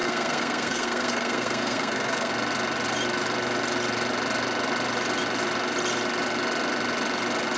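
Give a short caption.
Film projector running: a steady whirring clatter of the mechanism, with a constant hum underneath.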